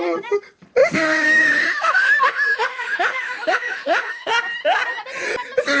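A person laughing loudly and hard, rapid bursts of laughter between long held cries.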